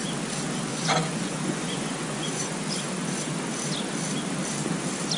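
Opinel carbon-steel pocket knife blade shaving the hair off a forearm: two short scrapes about a second apart near the start. Faint high chirping goes on in the background.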